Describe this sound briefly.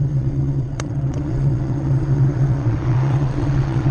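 Steady low wind rumble on a bicycle-mounted action camera's microphone, mixed with tyre noise on asphalt as the bike rolls down the pass road.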